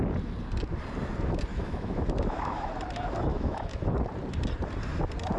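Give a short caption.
Wind buffeting the microphone of a camera riding on a cyclocross bike at race speed, over a rough rumble of the bike's tyres on the dirt course. Frequent sharp clicks and rattles come from the bike jolting over bumps.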